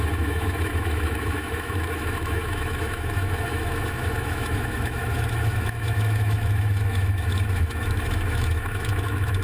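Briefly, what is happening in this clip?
Dragster engine running through open chrome headers, loud and rough.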